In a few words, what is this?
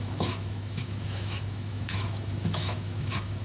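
spatula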